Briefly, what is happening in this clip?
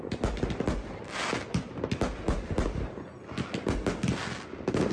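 Aerial fireworks going off in a continuous barrage.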